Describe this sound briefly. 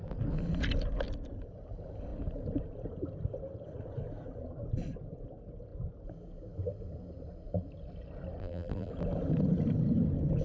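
Scuba diver breathing underwater through a regulator.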